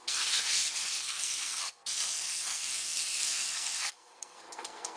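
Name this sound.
air blower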